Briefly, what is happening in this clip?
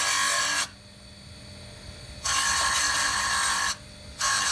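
Thin abrasive disc on an electric grinder's spindle grinding down the weld-built teeth of a pinion gear, in four passes.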